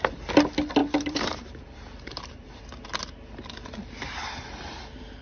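Thin plastic crinkling and clicking as small plastic plant pots and a cut-down milk-jug seed container are handled, busiest in the first second and a half, then softer scattered rustling.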